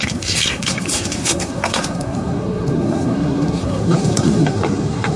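Plastic-foil candy sachet crinkling and tearing as it is pulled open by hand: a quick run of sharp crackles in the first two seconds. After that, a few faint clicks near the end as the candy goes into the mouth, over a low steady rumble inside the car.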